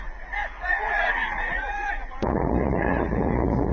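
Distant shouting voices of players calling on the pitch, short rising-and-falling calls overlapping one another. About two-thirds of the way through they cut off sharply with a click, and loud wind rumble on the microphone takes over.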